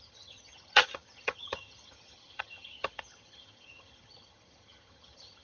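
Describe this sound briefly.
Small laser-cut MDF pieces clicking and knocking against each other as they are fitted together by hand: a handful of sharp, separate taps.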